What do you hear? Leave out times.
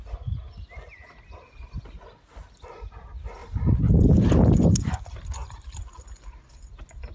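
Black-and-tan dog at play with a toy on grass: its breathing, snuffling and movement, in scattered short noises.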